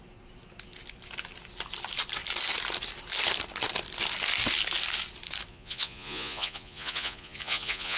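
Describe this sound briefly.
Foil wrappers of Donruss basketball card packs crinkling and tearing as they are ripped open, with cards shuffled by hand. The noise comes in irregular bursts.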